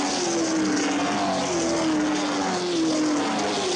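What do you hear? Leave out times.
Late Model stock cars' V8 engines racing past in a pack at full speed.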